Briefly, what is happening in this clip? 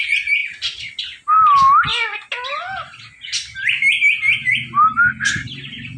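Indian ringneck parakeets chirping and whistling: quick runs of short, repeated chirps, broken by a few loud gliding whistles.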